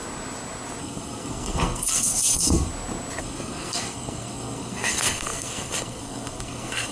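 A cat makes a few short chattering calls at a butterfly it is watching on the wall. About one and a half seconds in there is a louder burst of rustling that ends in a thump.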